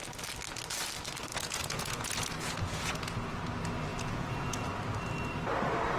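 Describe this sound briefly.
Steady background noise like road traffic.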